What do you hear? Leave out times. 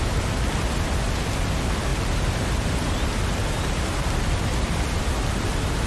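Steady rain falling, an even, unbroken hiss with a deep undertone and no separate drops or thunder standing out.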